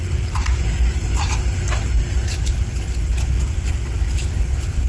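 Kitchen knife cutting a tomato on a wooden cutting board: a few light, irregular clicks of the blade meeting the board, most of them in the first three and a half seconds.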